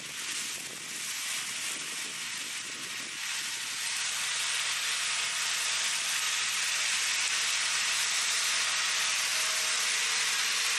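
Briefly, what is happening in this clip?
Compact tractor running steadily under load while driving a Farm Maxx FDM-135 two-drum hay mower through standing hay, an even engine hum under a broad steady hiss.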